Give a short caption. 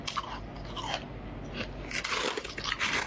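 Freezer frost being bitten and chewed close to the microphone: crisp crunching and crackling in irregular bursts.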